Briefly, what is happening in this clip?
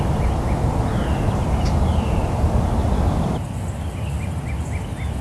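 Pine-forest ambience: small songbirds calling in short high chirps and brief repeated phrases over a steady low rumble.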